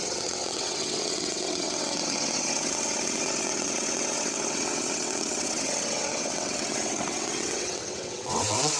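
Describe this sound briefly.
Tanaka ECV-5501 two-stroke chainsaw running at full throttle through a log, its pitch wavering slightly under load.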